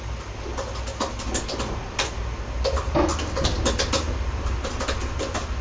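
Room noise: a steady low hum with scattered sharp clicks and light taps, thickest about a half to three and a half seconds in.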